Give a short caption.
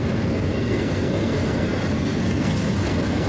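Cars of a Norfolk Southern intermodal freight train rolling past: a loud, steady rumble and rattle of steel wheels on rail, with no let-up.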